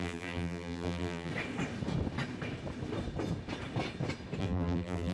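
Passenger train running on the rails, its wheels clattering over the rail joints in a quick, uneven run of knocks over a steady rumble.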